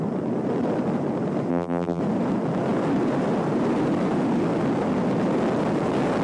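Loud, steady rush of wind and road noise from a car driving at speed, the wind blowing over the microphone at an open side window.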